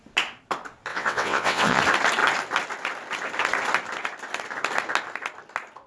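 Audience applauding in a hall: a couple of single claps, then full applause about a second in that thins out and stops near the end.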